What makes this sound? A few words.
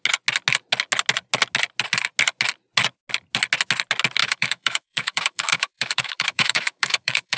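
pen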